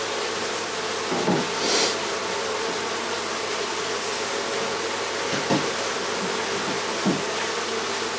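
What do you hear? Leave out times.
Honeybee colony buzzing steadily in an opened wall cavity as its hive is taken apart. A few sharp knocks break through the hum.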